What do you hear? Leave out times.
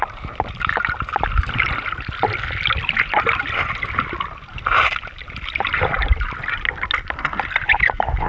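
Water heard underwater through a camera housing: a steady watery hiss with gurgling and many sharp clicks and crackles.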